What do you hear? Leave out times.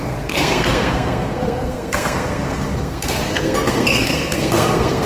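Badminton rally.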